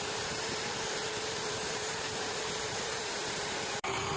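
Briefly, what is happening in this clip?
Small handheld electric rotary grinder with a wire brush wheel running steadily against a metal part, a steady motor whine under the scrubbing noise.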